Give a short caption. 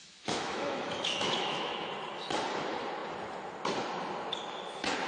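Tennis rally.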